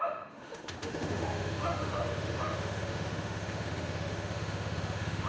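Honda Click scooter's single-cylinder engine starting about a second in, right after a short click from the starter, then idling steadily with an even pulse. The fuel pump had been left to draw fuel through the new filter first, so the engine catches on the first press of the starter.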